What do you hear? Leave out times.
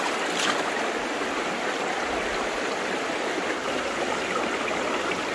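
A stream running: a steady rush of flowing water with a few faint clicks.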